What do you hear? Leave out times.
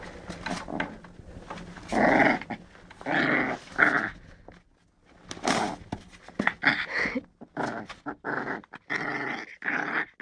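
Dog growling over and over in short, rapid bursts.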